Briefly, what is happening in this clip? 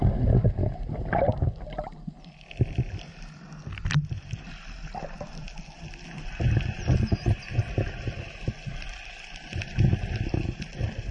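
Water sound heard underwater while Indo-Pacific bottlenose dolphins swim near the surface.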